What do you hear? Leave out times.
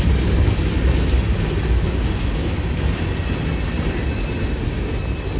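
Covered hopper cars of a freight train rolling past.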